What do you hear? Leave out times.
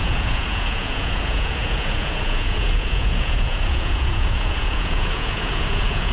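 Hawker Beechcraft 400XP business jet's twin turbofans at take-off power as it climbs away, a steady jet roar with a whine over strong wind rumble on the microphone.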